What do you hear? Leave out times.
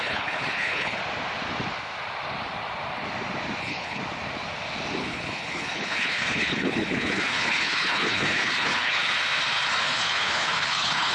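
Airbus A330-300 airliner's twin jet engines running as it moves along the runway.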